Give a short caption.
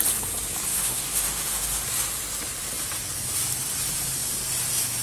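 A large pan of milk and sugar cooking over a low fire, giving a steady hiss with many faint crackles.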